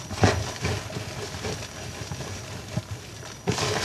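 A hand rubbing damp rice flour through a mesh sieve: soft, irregular scraping and patter of crumbs against the mesh, with a louder rasping stretch about three and a half seconds in.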